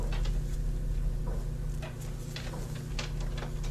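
Pliers pinching down a splice of thin thermostat wires, giving faint scattered clicks and rustles over a steady low hum.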